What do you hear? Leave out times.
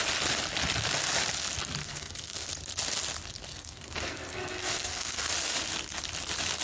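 Plastic packaging crinkling and rustling as it is handled.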